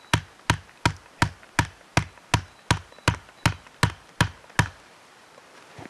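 A hatchet knocking a wooden tent stake into the ground: thirteen even blows, about three a second, stopping about five seconds in.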